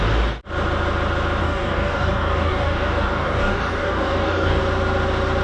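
Excavator's diesel engine running at a steady speed, with a brief break about half a second in.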